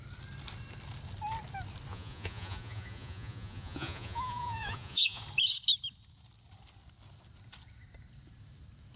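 Young monkeys calling: a few short, soft arched coos, then two loud high-pitched shrieks about halfway through, over a steady high insect drone.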